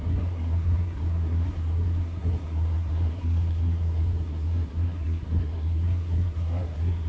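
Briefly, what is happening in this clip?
Fiat Stilo Abarth 2.4 20V five-cylinder engine, fitted with a custom carbon-fibre intake manifold, idling steadily with a low hum.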